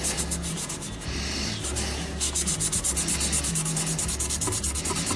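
Fast back-and-forth rubbing strokes of a cloth buffing a small browned steel rifle part, several strokes a second. There is a short burst at the start and a longer, steady run from about two seconds in almost to the end.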